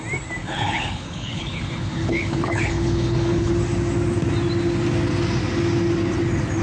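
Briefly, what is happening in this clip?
Honeybees from a swarm buzzing around an open hive.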